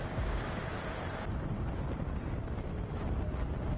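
Wind rushing over the onboard camera of an E-flite F-16 80mm electric ducted fan RC jet in flight, with a steady high whine running through it. The rush thins out a little about one and a half seconds in.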